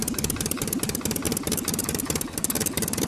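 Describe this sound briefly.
Engine sounds for toy vehicles: a short beep.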